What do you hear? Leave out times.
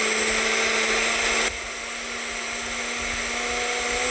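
Electric blender motor running as it chops fresh herbs into salt for an herb salt.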